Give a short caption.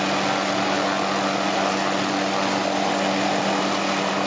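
MD 500-series light helicopter running on the ground, its turboshaft engine and spinning main rotor making a loud, steady hum that does not change in pitch.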